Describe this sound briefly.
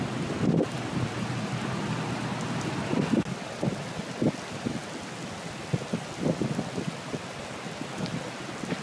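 Heavy rain pouring down on wet pavement, a steady hiss of rain on the surface. A few sharp, loud knocks break through it.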